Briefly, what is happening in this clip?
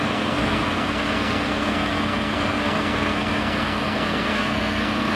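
Fire brigade turntable ladder truck's engine running steadily to drive the ladder's hydraulics.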